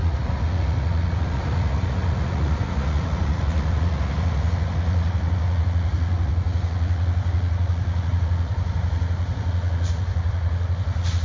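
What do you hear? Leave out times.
Diesel-electric commuter locomotive (EMD MP36PH-3S) pulling a departing passenger train.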